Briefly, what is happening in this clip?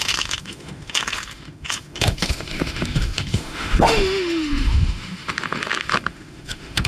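Fishing tackle being handled.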